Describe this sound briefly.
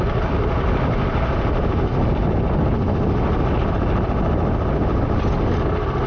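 Motorcycle riding along a road: a steady rush of wind buffeting the microphone, with the motorcycle's engine running underneath at an even pace.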